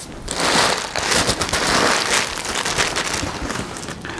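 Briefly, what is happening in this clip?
Crumpled packing paper and plastic air-cushion wrap crinkling and rustling as they are lifted out of a cardboard box.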